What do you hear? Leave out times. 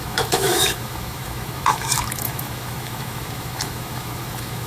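White plastic ladle scooping broth, tofu and fish balls from a thin aluminium pot into a bowl: a dozen or so sharp clicks as it knocks the pot and bowl rims, with soft liquid sloshes between them.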